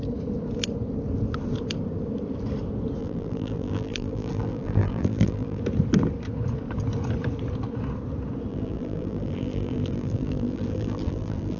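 Steady low outdoor rumble, with scattered light clicks and taps from a metal fish grip and kayak gear being handled, and one louder knock about five and a half seconds in.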